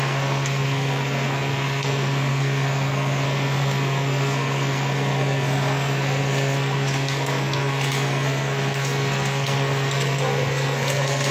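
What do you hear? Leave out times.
Wall-mounted electric fan running, a loud, steady motor hum with a few faint clicks over it.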